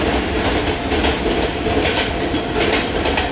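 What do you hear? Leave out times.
Wheels of a freight train's last container wagons clattering over the rail joints as the tail of the train rolls away, the sound slowly fading.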